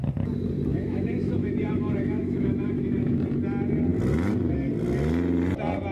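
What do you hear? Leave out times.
Rally car engines passing close at low speed.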